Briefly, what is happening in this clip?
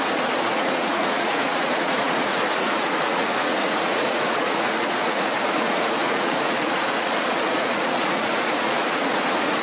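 Mountain stream running, a steady, even noise of flowing water that does not change.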